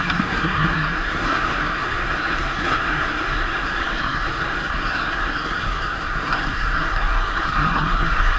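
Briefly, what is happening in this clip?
Several dirt-bike engines running.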